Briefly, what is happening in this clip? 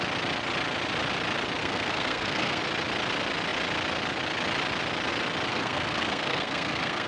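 Small boat's engine running steadily at cruising speed, with water rushing along the hull.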